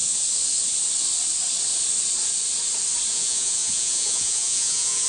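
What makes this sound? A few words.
cicadas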